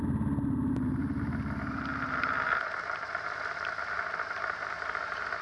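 Motorcycle engine idling with an even low throb. About two and a half seconds in, the throb drops away to a quieter, higher-pitched engine and road sound.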